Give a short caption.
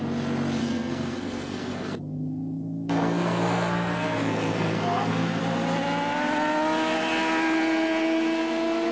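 Several sportbike engines racing past at high revs, their pitch climbing and dropping back as the riders shift up through the gears, with overlapping bikes at different pitches.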